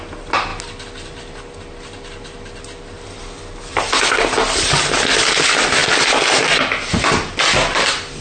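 Paper flour bag crinkling and rustling as its top is folded closed, starting about three and a half seconds in and lasting some three seconds, followed by a few light knocks.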